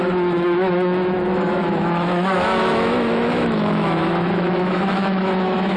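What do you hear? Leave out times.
Several modified touring-car race engines running hard together as a pack of cars takes a bend on an oval track, at high revs with their pitches wavering up and down as they lift off and accelerate.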